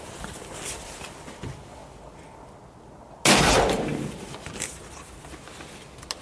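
A single hunting rifle shot about three and a half seconds in, sudden and very loud, with an echo that trails off over about a second.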